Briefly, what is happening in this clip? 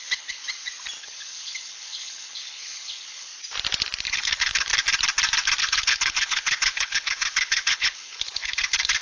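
Recorded edible-nest swiftlet calls, the kind played as a roosting lure: dense, rattling twitters made of many rapid clicks and chirrups.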